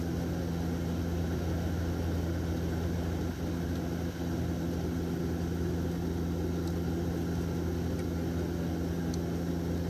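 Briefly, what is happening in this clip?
Steady drone of a Bombardier Q400's six-bladed propellers and Pratt & Whitney PW150A turboprop engines in flight, heard inside the passenger cabin: a strong deep hum with a few steady tones above it.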